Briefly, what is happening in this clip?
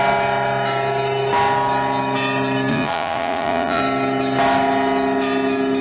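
Russian Orthodox church bells rung by hand from the belfry.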